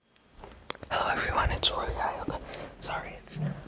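A person whispering close to a phone microphone, with a couple of sharp clicks near the start.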